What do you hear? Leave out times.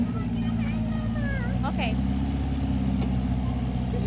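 Engine of a Filipino owner-type jeep running as the jeep is driven slowly, its pitch stepping up and down with the throttle.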